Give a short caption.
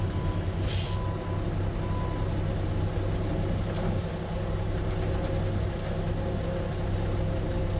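An engine idling steadily with a low hum, cut by three short hisses and a few light clicks.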